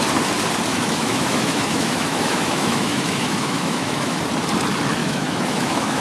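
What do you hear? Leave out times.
Steady, even hiss of wet night-street noise picked up by a phone microphone, with no break or sudden sound.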